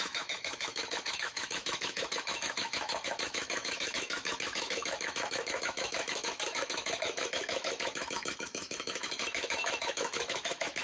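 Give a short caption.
Eggs being whisked by hand in a stainless steel mixing bowl.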